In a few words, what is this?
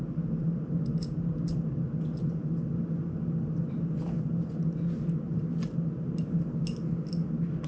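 hand tools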